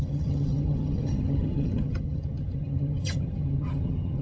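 Steady low rumble of engine and road noise heard inside a moving van's cabin, with a few brief faint clicks partway through.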